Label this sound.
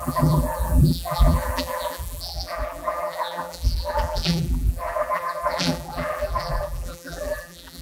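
animal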